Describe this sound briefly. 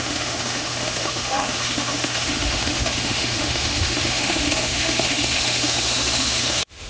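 Water trickling and splashing steadily down a tiered stone garden fountain, spilling from basin to basin into a small pond.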